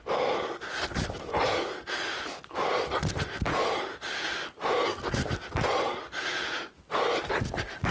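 A man breathing hard during tuck jumps, in quick repeated puffs and gasps, with a few soft thuds as he lands on the rubber gym floor.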